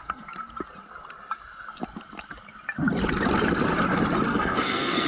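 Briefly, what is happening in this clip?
A scuba diver's exhaled breath bubbling out of the regulator.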